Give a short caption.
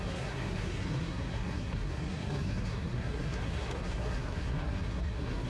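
Freight train of covered grain hopper cars rolling past at steady speed: a loud, continuous rumble with wheels clicking over the rail joints.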